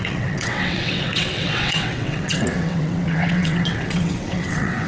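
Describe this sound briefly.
Close mouth sounds of a person chewing soft fried rice, with scattered small clicks and wet smacks as fingers mix the rice on a steel plate. A steady low hum runs underneath.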